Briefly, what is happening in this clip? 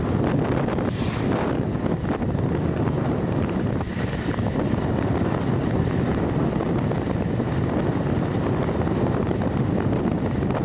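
Wind buffeting the microphone of a camera moving along a road: a steady rushing noise, with a few brief louder gusts.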